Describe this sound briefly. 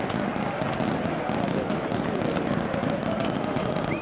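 A dense, rapid crackle of firecrackers and fireworks going off in the stands over steady crowd noise.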